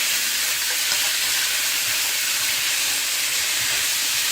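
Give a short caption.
Sliced marinated beef with onion and garlic sizzling loudly in a hot frying pan as it is stir-fried with wooden chopsticks.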